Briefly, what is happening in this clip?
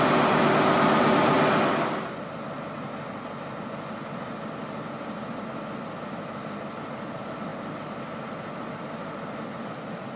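Class 43 HST diesel power cars idling at a platform.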